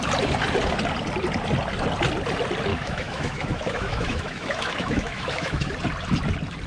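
River water trickling and splashing steadily along an inflatable boat floating downstream, with many small ticks.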